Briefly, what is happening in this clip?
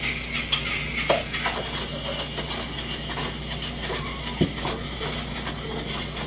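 A steady room hum with scattered knocks and clatter as feeding dishes and pans are handled and set down.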